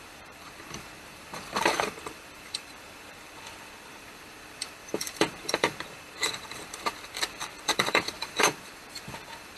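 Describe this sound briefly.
Scattered metal clicks, taps and small rattles of chainsaw parts being handled as the recoil starter housing, with its coil spring and pull rope, is fitted back onto a 1958 McCulloch Mac 35A chainsaw.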